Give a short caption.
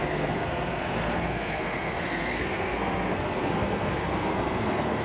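Several go-kart engines running together as the karts race round an indoor track, a steady dense drone whose pitch swells and fades as karts accelerate and pass. The hall adds a reverberant wash.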